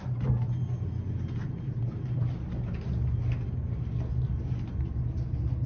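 Steady low hum of background machinery or ventilation, with a few faint footsteps as people walk out of the elevator onto carpet.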